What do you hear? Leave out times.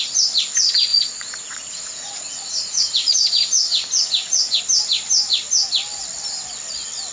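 Birdsong.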